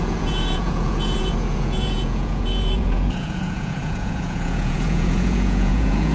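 Diesel engine of a JCB 3DX backhoe loader running, with its reversing alarm beeping about every 0.7 seconds. A little past three seconds in, the beeping stops with an abrupt change in the sound, and steady diesel engine rumble carries on.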